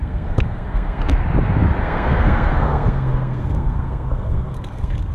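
Wind buffeting the microphone and BMX tyres rolling on asphalt during a ride, with two sharp knocks about half a second in and a swell of rushing noise around the middle.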